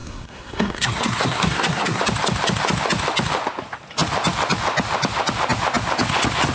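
Rapid automatic gunfire, shot after shot in a nearly unbroken run, with a short break about four seconds in.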